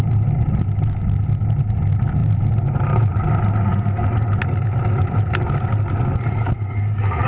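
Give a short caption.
Electric bike's rear hub motor humming under power, its steady tones carried straight into the camera through an aluminum handlebar mount with no sound isolation. Frequent short knocks and rattles come through as the bike goes over rough trail.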